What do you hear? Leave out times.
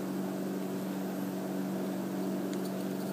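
Steady low electrical hum with faint hiss and a few faint ticks, while a soldering iron is held on a wire joint.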